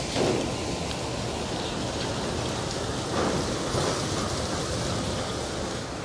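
Wind rushing across the microphone outdoors, a steady hiss that swells slightly a couple of times.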